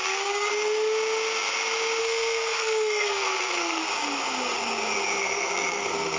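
CNC machine spindle motor running with a whine. Its pitch rises to a peak about two seconds in, then falls steadily as the speed dial is turned up and back down.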